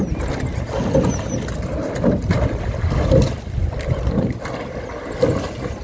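Four-person rowing shell passing close by: oars knocking in their gates and blades catching and splashing through the water in a loose rhythm, with a few small-bird chirps.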